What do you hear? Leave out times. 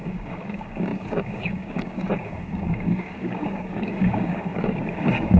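Wooden war canoe being paddled hard by a crew: paddle blades dip and splash at the hull side, water washes along the boat, and irregular hollow knocks come from paddles and the hull.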